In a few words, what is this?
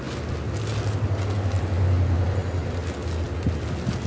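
plastic bag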